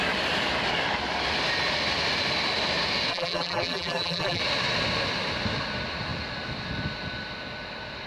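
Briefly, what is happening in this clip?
Virgin Pendolino Class 390 electric train passing through the station at speed.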